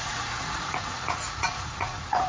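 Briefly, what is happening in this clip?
Chillies, garlic and green pepper pieces sizzling and being stirred in oil in a frying pan.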